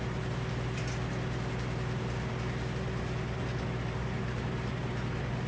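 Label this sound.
sawmill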